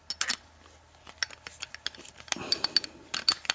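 Steel Phillips screwdriver tapping and scraping on a steel padlock body as it is fitted to the screw: irregular sharp metallic clicks, some with a short ring, a couple shortly after the start and then a denser run through the second half.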